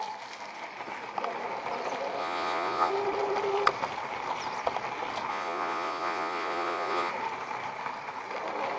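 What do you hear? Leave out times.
Electric bicycle's 250 W hub motor whining, its pitch wavering up and down with speed, over steady rolling and rattling noise. The whine is far louder on the recording than the motor, which is almost silent in person.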